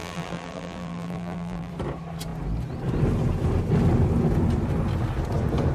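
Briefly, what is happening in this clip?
Engine and road noise inside a moving Toyota car's cabin.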